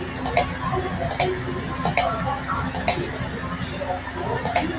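Computer mouse clicking: about five sharp single clicks, roughly a second apart but unevenly spaced, over a faint steady hum.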